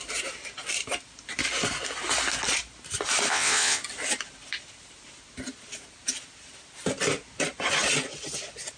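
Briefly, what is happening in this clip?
Cardboard shipping box torn open by hand: tearing, scraping and sharp clicks in irregular bursts.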